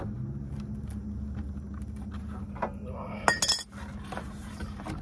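Light metallic clinks and knocks from a new aluminium condenser being handled out of its cardboard box, with a brief ringing rattle about three seconds in and a sharper knock near the end.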